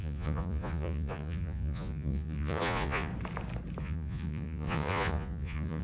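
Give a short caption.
Reformed gym chalk chunks being crushed and crumbled by hand into loose chalk powder: soft crackling and crumbling throughout.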